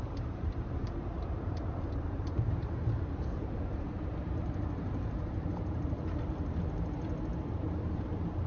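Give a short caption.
Car driving along the road, heard from inside the cabin: a steady low rumble of engine and tyres.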